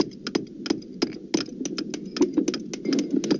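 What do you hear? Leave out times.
Many hammers striking in a dense, irregular clatter, pitched down to sound deeper, over a steady low hum.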